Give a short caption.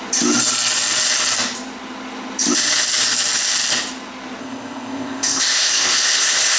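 MIG welder arc crackling and hissing as short weld beads are laid on a dirt late model chassis frame rail.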